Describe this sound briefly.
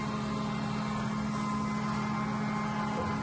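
Haas VF-2 CNC vertical machining center running a cut.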